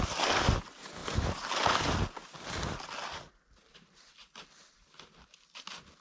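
Snowshoe steps crunching and swishing through deep powder snow close to the microphone, a little under two steps a second. About three and a half seconds in they give way to much fainter, scattered crunching.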